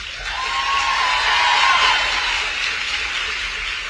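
Audience applauding, swelling over the first second and then slowly dying away.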